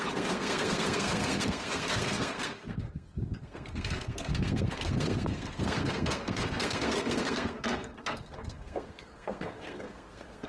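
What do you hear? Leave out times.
Handling noises of a gas barbecue being set up.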